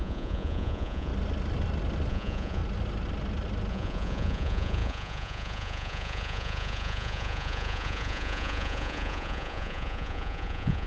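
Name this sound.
truck engine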